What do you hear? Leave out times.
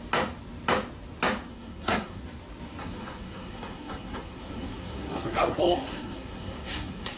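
Sharp metal clanks and knocks of wrenches working on a Ford 390 FE V8 as its starter is unbolted. There are about nine separate knocks, and two short noisy bursts.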